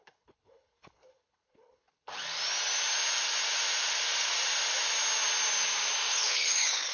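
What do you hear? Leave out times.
Electric power saw cutting wood.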